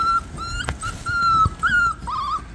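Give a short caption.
Beagle puppies whimpering.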